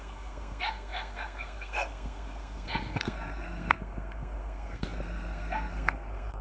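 A dog barking and yelping in quick runs of short, rising yips, over the low rumble of an approaching WDP 4D diesel-electric locomotive that slowly grows louder.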